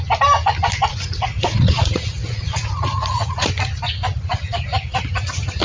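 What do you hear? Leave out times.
Chickens clucking off and on, with scattered rustling and knocks.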